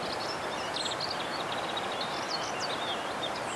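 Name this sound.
songbird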